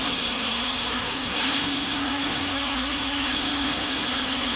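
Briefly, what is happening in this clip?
A steady motor drone with a constant hum under a broad hiss.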